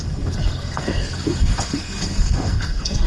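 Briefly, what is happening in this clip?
Wind on the microphone and water lapping against the hull of a fishing boat, with scattered light clicks and knocks.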